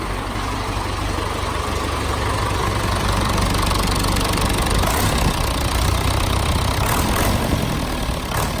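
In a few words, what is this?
tractor engine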